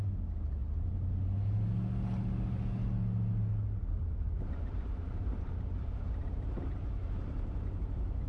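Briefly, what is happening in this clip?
1957 Ford Thunderbird's V8 engine running as the car is driven, its note rising and falling several times as it speeds up and eases off, over steady road and wind noise.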